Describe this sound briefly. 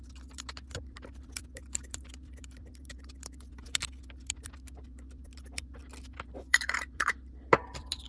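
Small 3D-printed plastic parts being handled and fitted together: many light irregular clicks and taps with some scraping, over a faint steady low hum.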